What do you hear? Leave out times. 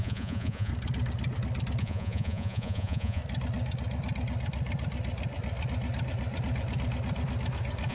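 Engine of a custom motorized bar stool idling steadily with a rapid pulsing beat.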